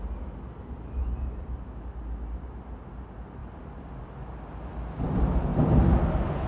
Grunewald, Berlin, Germany - Under the motoway, traffic thumps over a gap in ashpalt
Fine sunny day. The sounds are close above ones head.